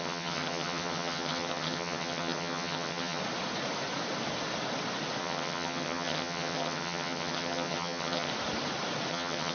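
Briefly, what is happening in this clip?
Shallow river water spilling over a low weir and running across stones: a steady rushing.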